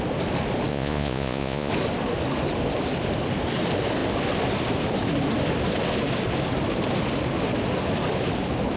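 Steady wind noise on the microphone, with small waves washing and lapping against the jetty rocks.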